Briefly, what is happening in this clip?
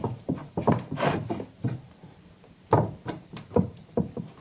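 Sourdough bread dough being kneaded by hand on a wooden board: irregular soft thumps and knocks as the dough is pushed down and turned.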